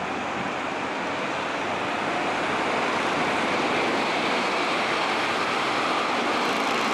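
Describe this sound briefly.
Electric train passing at speed on the main line.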